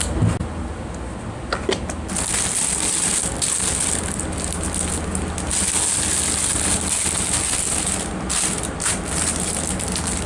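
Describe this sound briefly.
Crinkly packaging being handled while an order is packed.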